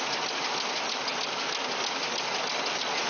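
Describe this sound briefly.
Shade-net knitting machines running on a factory floor: a steady, fast, even mechanical clatter.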